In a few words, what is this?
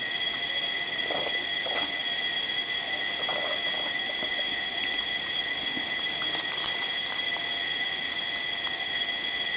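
whine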